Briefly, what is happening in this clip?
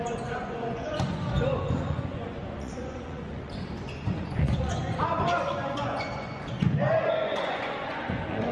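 Volleyball rally in an echoing sports hall: players calling and shouting to each other, with the sharp smacks of the ball being hit at intervals.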